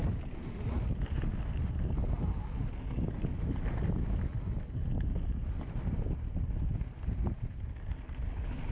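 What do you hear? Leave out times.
Wind buffeting the microphone of a mouth-held action camera on a mountain bike descent, with the rider's breathing close to the microphone and scattered rattles and clicks from the bike and tyres on gravel.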